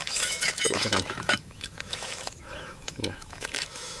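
Cooked crab shells cracked and crunched while eating, with sharp clicks of a metal spoon against a metal bowl, the loudest about one and a half seconds in. A brief voice sound about a second in.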